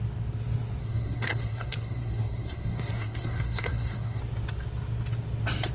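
Small light clicks and taps, a handful of them spaced a second or two apart, as plastic model-kit parts and a liquid-cement bottle are handled, over a steady low hum.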